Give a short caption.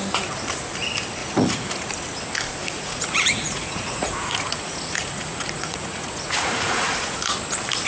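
Wild outdoor ambience: birds chirping and calling on and off over a steady high-pitched insect drone. Scattered sharp clicks and snaps stand out.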